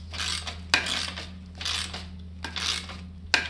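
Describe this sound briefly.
Ratchet wrench clicking in quick, repeated strokes as it turns the forcing screw of a MacPherson strut spring compressor, compressing a front strut's coil spring to take its load off the top mount.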